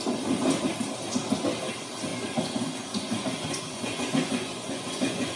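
Steady rain mixed with the rumble of a train heard from inside a passenger car, a dense low flutter with scattered small ticks and hiss above it.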